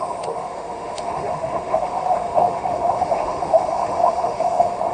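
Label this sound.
scuba bubbles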